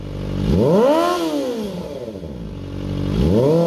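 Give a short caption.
Kawasaki Ninja ZX-25R's 250 cc inline-four engine through an aftermarket slip-on exhaust, revved on the stand.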